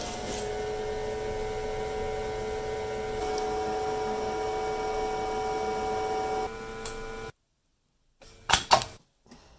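Cooling fan of a homemade microwave-transformer spot welder spinning up at switch-on: its whine rises briefly, then holds steady with a soft rush of air. It cuts off suddenly about seven and a half seconds in, and a few sharp clicks follow near the end.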